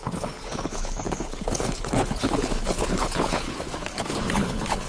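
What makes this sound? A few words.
horse hooves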